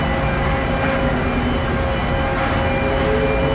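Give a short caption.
Gottwald HMC 5506 mobile harbour crane running under load as it hoists a ship's hatch cover: a steady, heavy machinery drone with a low hum.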